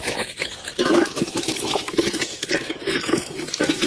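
Dry wooden sticks knocking and scraping together as kindling is laid onto logs in a steel fire bowl, in a run of small clatters with one louder knock about a second in.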